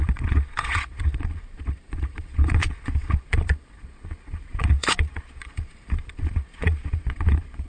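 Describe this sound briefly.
Haibike mountain bike ridden along a sandy forest singletrack, heard through a GoPro: a constant low rumble with frequent knocks and rattles as the bike goes over bumps.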